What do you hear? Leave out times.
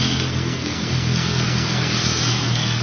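Electric motor and gearbox of a radio-controlled scale crawler whining steadily as it crawls up a steep dirt slope.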